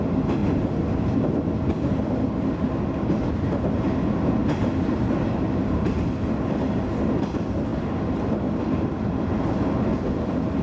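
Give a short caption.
Onboard running sound of a KiHa 47 diesel railcar under way: a steady rumble of engine and wheels on rail, with occasional rail-joint clicks.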